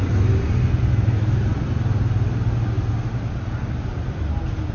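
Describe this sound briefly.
City street traffic dominated by motorbike and scooter engines running and passing.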